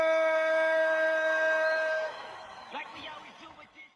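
Ring announcer's voice holding one long drawn-out shout, the stretched last syllable of the winner's name, for about two seconds. It then trails off into fainter, shorter voice fragments, and the sound fades out near the end.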